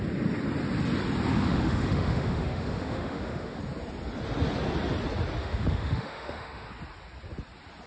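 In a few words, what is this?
ocean waves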